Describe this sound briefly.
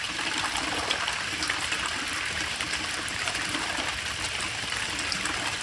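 Light rain falling in the dark: a faint steady hiss with a few scattered drops ticking.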